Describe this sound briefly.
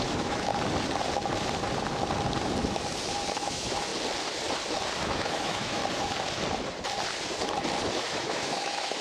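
Steady hissing rush of a rider sliding fast down a snowy slope, the edges scraping over packed, tracked snow, mixed with wind buffeting the microphone.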